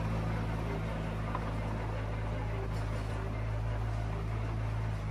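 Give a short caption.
Komatsu D20P bulldozer's diesel engine running steadily while working.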